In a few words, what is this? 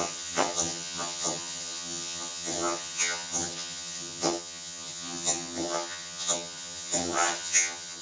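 frying onion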